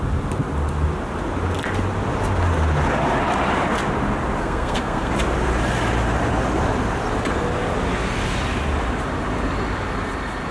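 A car driving past: its road noise swells to a peak about three seconds in and then slowly fades.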